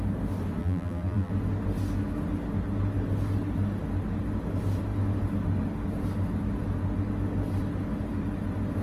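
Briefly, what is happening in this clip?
A steady low hum that runs unchanged.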